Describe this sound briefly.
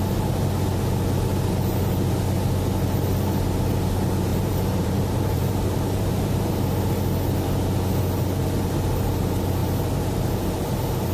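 Steady drone of an aircraft's engine heard inside the cabin during the approach, a strong low hum with several steady tones above it and an even rush of noise.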